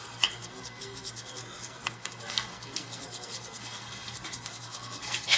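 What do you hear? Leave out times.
Paintbrush scrubbing and dabbing paint onto a plaster rock casting.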